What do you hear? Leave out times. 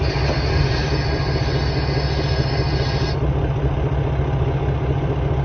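KiHa 120 diesel railcar idling at a standstill with its doors open, its engine a steady low drone.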